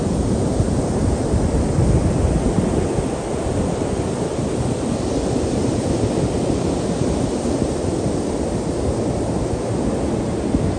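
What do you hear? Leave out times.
Ocean surf breaking on a sandy beach: a steady, continuous wash of waves, with wind buffeting the microphone.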